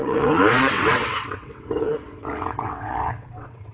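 Dirt bike engine revving hard close by, its pitch rising and falling, loudest in the first second and a half and then dropping back to lower, uneven revs.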